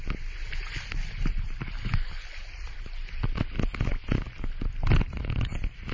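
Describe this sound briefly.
Shallow sea water sloshing and splashing over rocks and against a camera held at the surface, in many short irregular splashes over a low rumble.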